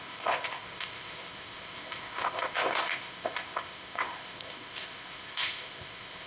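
A scatter of short, sharp clicks and knocks, several in quick succession about two and a half seconds in, over a low steady background.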